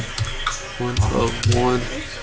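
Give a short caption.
Computer keyboard typing and mouse clicking, scattered short clicks, with quiet mumbled speech in between.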